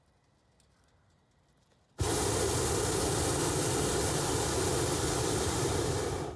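Hot air balloon's propane burner firing one blast of about four seconds into the envelope during hot inflation: a steady roar that starts sharply about one and a half seconds in and cuts off suddenly.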